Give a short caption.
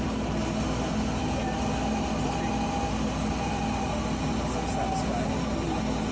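Epilog laser cutter running while cutting, a steady hum with a rush of air from its exhaust and air-assist fans.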